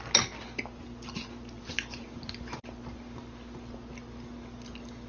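A person chewing a mouthful of crunchy Pop-Tarts cereal in milk, with a few sharp crunches or clicks in the first two seconds. A low steady hum sets in about three seconds in.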